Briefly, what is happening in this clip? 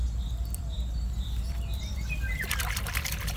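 Hands digging into a waterlogged crab hole in paddy mud.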